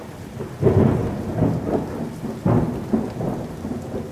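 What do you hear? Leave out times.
Thunderstorm.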